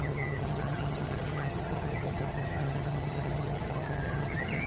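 Outdoor field-recorded ambience: a steady low rumble with a few faint bird chirps, a couple just after the start and more near the end.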